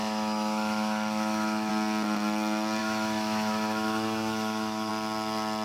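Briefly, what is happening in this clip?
The engine and propeller of a homemade crop-spraying aircraft running at a steady high speed as it hovers, with a few brief dips in pitch.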